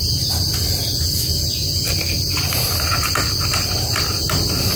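A screwdriver working the screws of a brush cutter's air filter cover: a few faint clicks and scrapes, over the steady high trill of crickets.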